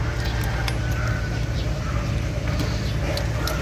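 A few faint metallic clicks from hand tools working at a diesel engine's glow plugs, over a steady low background hum.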